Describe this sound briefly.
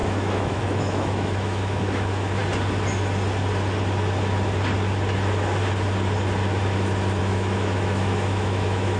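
Truck-mounted borewell drilling rig running steadily during drilling, its engine and air compressor giving a constant low hum, with a steady rushing hiss of compressed air blowing water and cuttings out of the bore.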